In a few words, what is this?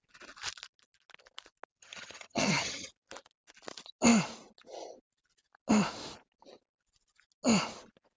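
human breathing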